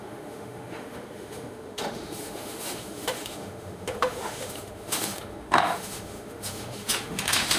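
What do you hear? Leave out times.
Plastic cling film being pulled off a roll and crinkled around large cuts of meat, with scattered sharp clicks and knocks.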